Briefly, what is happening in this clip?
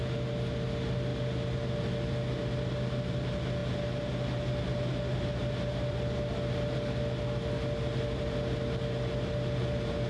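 Cabin noise inside an Embraer E170 airliner taxiing, its turbofan engines running at taxi power. A steady low hum with two steady higher tones sits over a constant rush.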